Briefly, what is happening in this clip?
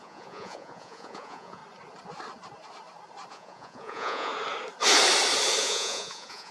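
A person's breath close to the microphone.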